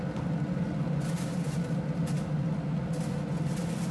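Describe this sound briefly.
Steady machine hum, like a kitchen appliance motor.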